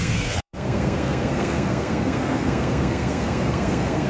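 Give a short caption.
Automatic cabinet-door painting line with its roller conveyor running: a loud, steady mechanical rumble and hiss.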